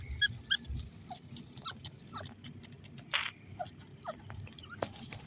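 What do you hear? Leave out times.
Grey francolin dust-bathing in loose sand.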